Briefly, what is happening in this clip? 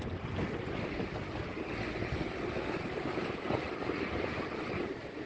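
A vehicle driving across a steel truss bridge: steady engine and road rumble mixed with wind buffeting the microphone.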